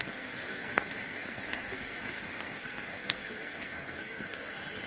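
Steady rush of a mountain stream, with a few faint taps of trekking-pole tips and steps on a stony path.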